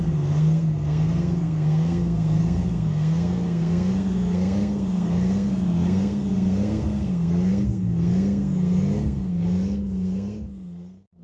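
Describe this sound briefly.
Off-road 4x4 engine running hard under load in mud, its revs rising and falling in a steady, even wobble.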